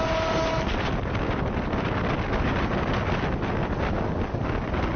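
Wind buffeting the microphone over the steady rumble of a passenger train running at speed, heard from beside a moving coach. A short steady pitched tone sounds for under a second at the start.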